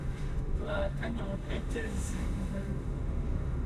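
Steady low rumble of a car's engine and road noise inside the cabin while driving, with a person's voice briefly about a second in.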